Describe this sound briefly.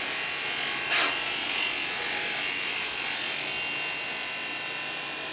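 Electric animal clippers buzzing steadily as they shear a llama's fleece.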